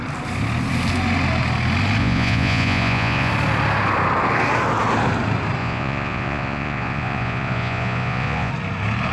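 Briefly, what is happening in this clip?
Ford New Holland farm tractor's diesel engine running steadily under load as it pushes and ploughs soil.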